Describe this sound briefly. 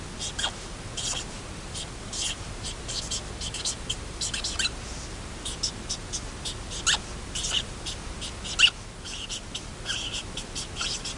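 Felt-tip marker squeaking on paper as letters are written: many brief, high squeaks in quick irregular strokes, over a steady faint hiss.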